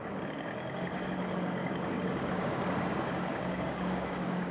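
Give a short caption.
Police motorboat's engine running at speed, a steady hum over rushing, churning water from the wake.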